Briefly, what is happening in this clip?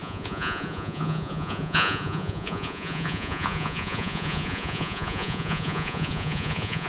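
Chicken-and-potato pieces deep-frying in oil in an aluminium kadai: a steady sizzling and bubbling, with a few sharp knocks against the pan.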